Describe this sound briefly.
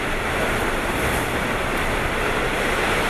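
Typhoon eyewall wind and driving rain.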